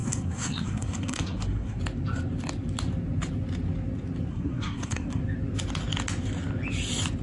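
Plastic wrapping around a small stack of photocards being peeled open by hand, with scattered small crinkles and clicks over a low steady hum.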